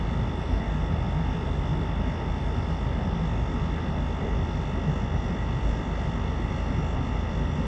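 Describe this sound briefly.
Steady road and engine noise of a car driving on fresh asphalt, heard from inside the car, with a faint steady whine over it.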